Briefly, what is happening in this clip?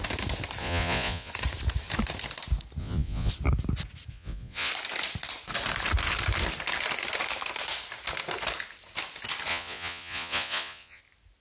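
Padded paper envelope being handled and torn open by hand: a long run of crinkling and crackling, broken by a few short pauses.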